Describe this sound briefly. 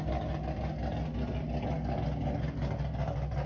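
Ford Mustang GT's 5.0 V8 idling steadily through an aftermarket full exhaust with an X-pipe, a cold air intake freshly fitted.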